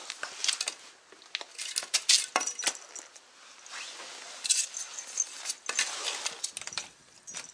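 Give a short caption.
A cat biting and scraping at a thin piece of styrofoam on concrete.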